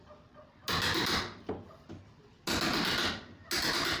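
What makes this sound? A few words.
chisel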